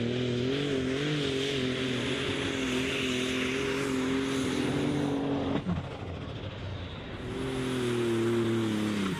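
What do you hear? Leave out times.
Super Stock pulling tractor's engine running hard at full throttle.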